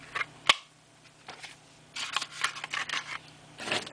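Hard plastic clicks from a clamshell case being handled and snapped together, the sharpest under a second in. About two seconds in comes a second and a half of crackly rustling of packaging, and another short burst of it near the end.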